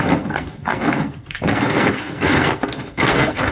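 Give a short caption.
A woven plastic sack rustling as its contents are shaken out into a large cooking pot.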